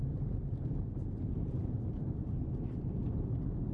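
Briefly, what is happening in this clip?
Cabin noise of an Airbus A330-300 rolling along the runway just after touchdown: a loud, steady low rumble of engines and wheels.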